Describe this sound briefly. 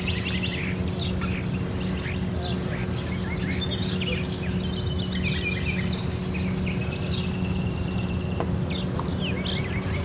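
Several birds calling and singing.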